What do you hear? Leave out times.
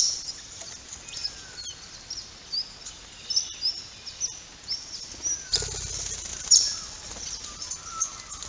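Birds calling: short, high-pitched chirps and pips scattered throughout, some in quick repeated series.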